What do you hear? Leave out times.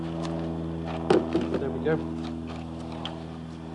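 Knocks and handling of timber on a workbench.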